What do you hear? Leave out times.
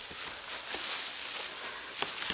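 A box cutter scraping and slitting the tape on a cardboard shipping box, with scattered clicks and scrapes.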